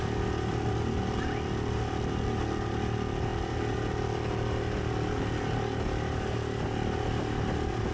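Small outboard motor on an aluminium dinghy running at a steady pitch under way, with water rushing and splashing past the hull.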